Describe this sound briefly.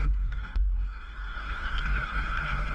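Onboard sound of an engineless soapbox racer rolling fast downhill: wind buffeting the microphone over the rumble of its wheels on the road, with short knocks and rattles from bumps.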